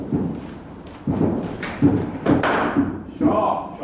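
Cricket bat striking the ball on a drive, with one sharp crack about two and a half seconds in that rings off around the netted hall. Lesser thuds come before it, and a short voice follows near the end.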